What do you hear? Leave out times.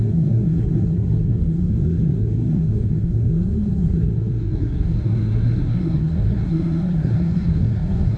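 Small boat's outboard motor running at speed, a steady drone whose pitch shifts a few times, over a constant rush of wind and water.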